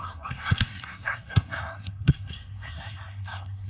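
A volleyball struck by hands and forearms during a rally: several sharp smacks, the loudest a little over two seconds in, with players' voices calling.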